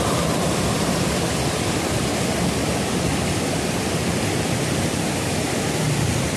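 Steady rush of a small waterfall: creek water pouring over low rock ledges and rapids.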